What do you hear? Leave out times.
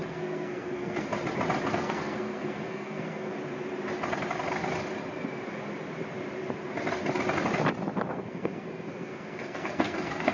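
Class 37 diesel-electric locomotive's engine running just after a cold start, putting out heavy exhaust smoke.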